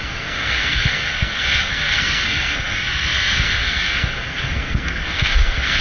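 Wind rushing over the microphone while gliding fast downhill over soft, tracked snow, with a steady hiss of the sliding and scattered low bumps from the uneven snow.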